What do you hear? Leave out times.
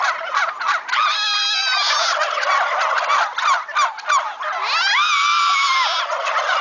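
A large flock of domestic turkeys gobbling together, a dense, continuous din of many birds at once.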